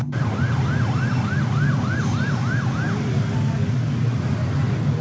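An emergency vehicle's siren yelping in fast rising-and-falling sweeps, about three a second, stopping about three seconds in, over a steady low rumble of vehicle engines.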